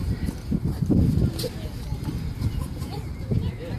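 Low, indistinct talk among a group of people, over an uneven rumbling background.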